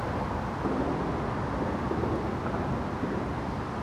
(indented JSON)
{
  "title": "Rottenwood Creek Trail, Atlanta, GA, USA - Under The I-75 Overpass",
  "date": "2020-10-01 16:12:00",
  "description": "Cars, trucks, and other vehicles pass over the I-75 overpass that runs over the Rottenwood Creek Trail. The result is a loud clunking sound that moves from side to side.\nRecorded on the uni mics of the Tascam Dr-100mkiii. Minor EQ was done in post to improve clarity.",
  "latitude": "33.88",
  "longitude": "-84.45",
  "altitude": "228",
  "timezone": "America/New_York"
}